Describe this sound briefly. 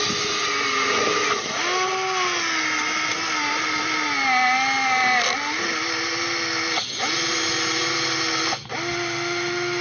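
Electric motors and gearboxes of an RC model CAT 330D excavator whining as it works its boom, arm and tracks. The whine stops and starts several times, with a few short breaks and dips and swoops in pitch as the functions change.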